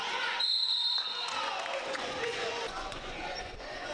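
Basketball game sound in a gymnasium: a ball bouncing and players' and spectators' voices echoing in the hall. A short, high referee's whistle sounds about half a second in, calling the foul that leads to free throws, and heavier thuds come near the end.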